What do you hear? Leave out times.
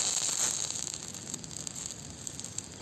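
Charcoal embers under a spit-roasting whole chicken.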